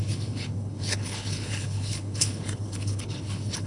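Rustling and crisp creasing of a stiff white strip being pleated by hand, with scattered small ticks and one sharper click about two and a half seconds in, over a steady low hum.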